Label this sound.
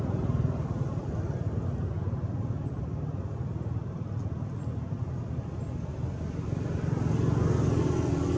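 road traffic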